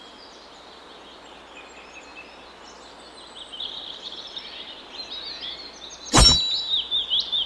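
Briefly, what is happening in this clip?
Forest birds calling and chirping in a steady chorus, with short pauses.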